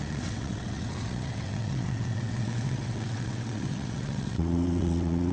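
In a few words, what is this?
car engine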